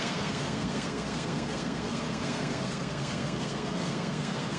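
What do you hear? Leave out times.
Belt-driven red chilli powder oil-mixing and lump-breaking machine running steadily, its electric motor and rotor giving a loud, even mechanical hum and clatter while it discharges powder.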